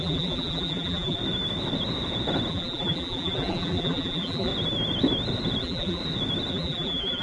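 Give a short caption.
JR West commuter train running between stations, heard from inside the carriage: a steady rumble of wheels and running gear, with a high, slightly wavering whine that holds throughout and a few light knocks.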